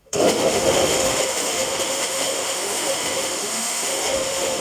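Electric countertop blender switched on suddenly about a third of a second in, then running steadily at full speed as it blends a liquid marinade.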